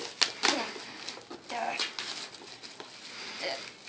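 Plastic shrink wrap crinkling and tearing as it is pulled off a cardboard board game box, in a run of short crackles.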